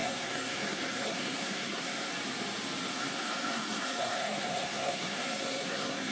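Industrial machinery running with a steady rushing, blower-like noise. A pair of held tones, a higher one then a lower one, recurs about every four and a half seconds.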